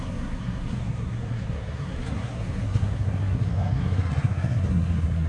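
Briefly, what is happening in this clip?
Motorcycle engine running under way.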